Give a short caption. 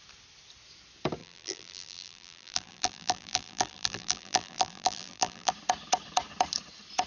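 Cleaver chopping red chilies on a wooden chopping board.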